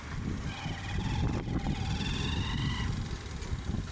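Small motorbike riding slowly along, its engine and tyre noise mixed with wind rumbling on the microphone.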